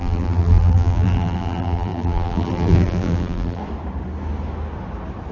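Street traffic: car engines running close by in slow traffic, a low steady rumble that swells about half a second in. A brief low bump about three seconds in is the loudest moment.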